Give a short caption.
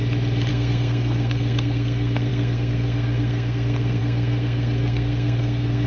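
John Deere 755 compact tractor's three-cylinder diesel engine running steadily.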